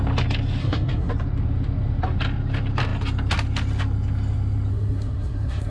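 An engine running steadily, with many irregular clicks and knocks over it.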